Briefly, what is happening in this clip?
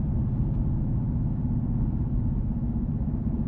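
Ram 1500's 5.7 L Hemi V8 through a Borla S-Type cat-back exhaust, heard from inside the cab while driving.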